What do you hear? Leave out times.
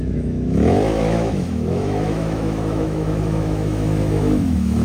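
ATV engines revving hard in a deep mud hole, the pitch surging up and falling back again and again as the throttle is worked to push the machine through the mud.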